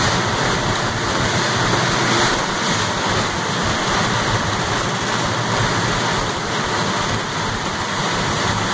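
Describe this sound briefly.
Steady road noise heard inside a moving transit bus on a wet road in rain: tyres hissing on the wet surface under the engine's running.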